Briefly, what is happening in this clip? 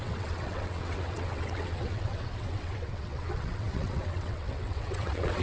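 Steady wind noise on the microphone, with the wash of sea waves against the shore.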